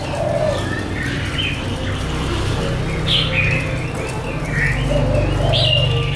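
Caged Chinese hwamei (họa mi) giving scattered short whistled notes and chirps, with two louder downward-sliding notes about three and five and a half seconds in, over a steady low hum.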